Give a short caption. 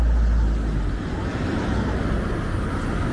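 City street traffic: vehicles passing.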